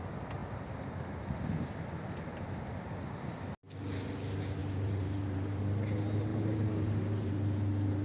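River tour boat's engine running, with wind rushing over the microphone. After a brief dropout about three and a half seconds in, a steady low engine drone holding one pitch comes through more strongly.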